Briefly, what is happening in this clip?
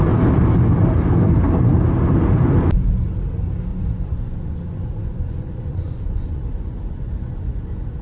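Road and wind noise heard inside a car driving at highway speed.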